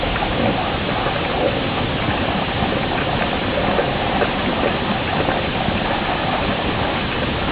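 Underwater ambience picked up by a camera in its housing on a freediving spearfishing dive: a steady hiss with a dense, irregular crackle of small clicks and ticks.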